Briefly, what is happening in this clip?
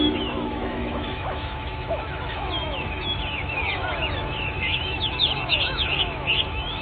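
Chorus of many wild birds singing and calling, with short chirps and whistles overlapping throughout.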